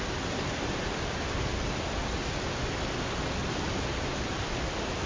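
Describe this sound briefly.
Medium-intensity rain falling steadily, an even hiss.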